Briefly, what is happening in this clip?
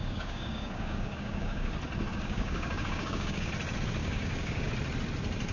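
Car engine and road noise heard from inside a car creeping through town traffic: a steady low rumble, with the engines of auto-rickshaws and other vehicles running close by.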